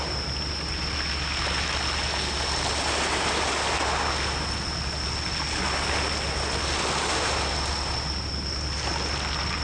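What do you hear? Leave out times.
Sea waves washing in.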